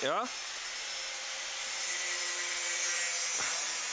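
A steady rushing hiss, like a fan or blower running, with a faint steady hum in the middle and a brief soft sweep near the end; one short questioning word, 'jo?', is spoken at the start.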